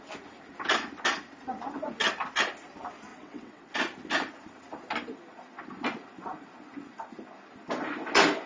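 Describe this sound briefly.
QT4-24B semi-automatic fly ash block machine at work: scattered metal clanks and knocks from its moulds, levers and pallets.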